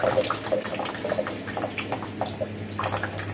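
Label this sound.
draining water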